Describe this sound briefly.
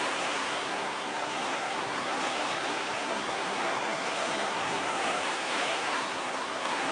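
Moderate Baltic Sea waves breaking and washing up a sandy beach: a continuous rush of surf that swells and eases gently.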